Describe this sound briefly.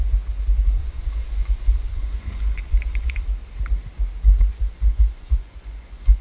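Wind buffeting a head-mounted action camera's microphone as a low, uneven rumble while skiing down soft snow, with skis sliding over the snow and a few sharp clicks, the loudest just before the skier stops with poles planted.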